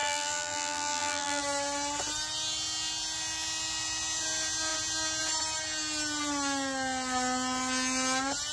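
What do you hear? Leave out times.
Oscillating multi-tool running with a steady buzzing whine as its blade cuts into a molded plastic cupholder tray.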